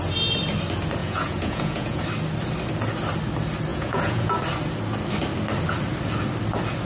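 A wooden spatula stirring split moong dal as it roasts in ghee in a kadhai toward golden brown: a steady sizzle and scrape of the grains, with the spatula knocking on the pan several times.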